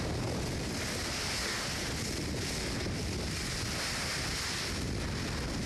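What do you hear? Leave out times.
Steady wind buffeting the microphone over the rush of sea water along the hull of a moving boat.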